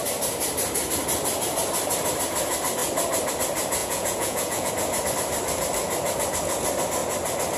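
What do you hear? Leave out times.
Ride-on miniature railway freight train rolling past.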